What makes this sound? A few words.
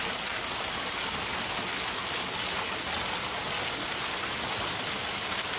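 water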